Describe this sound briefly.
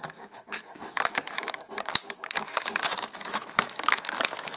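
Clear plastic packaging crinkling and crackling as it is handled, with sharp snips of small scissors cutting through the plastic ties that hold the toy in place.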